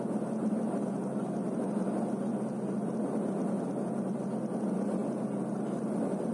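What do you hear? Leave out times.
Let L-410 UVP-E20 twin turboprop heard from inside the cabin: a steady, loud drone of engine and propeller, a low hum of steady tones under a rushing noise, unchanging as the aircraft descends to land.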